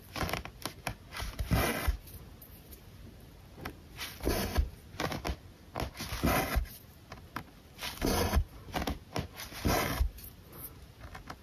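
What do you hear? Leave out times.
Two strands of cotton embroidery floss being pulled through 14-count Aida cloth with a tapestry needle.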